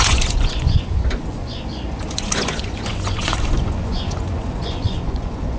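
Eurasian magpie bathing in a shallow tray bird bath, beating its wings and body in the water and splashing. The biggest splash comes at the start, followed by more bouts of splashing, with faint small-bird chirps in the background.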